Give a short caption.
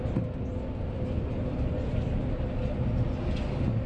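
Cabin noise of a moving bus: the engine and tyres make a steady low drone with a constant hum. A few short knocks and rattles come through from the bus body as it goes over the road.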